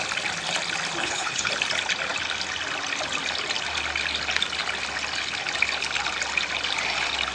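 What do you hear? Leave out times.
Steady trickle of water falling from a pipe into a small koi pond and splashing on the surface.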